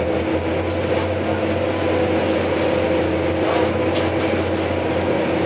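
Electric passenger train heard from inside the carriage as it rolls out of the station: a steady running hum with a constant whine and a few faint clicks.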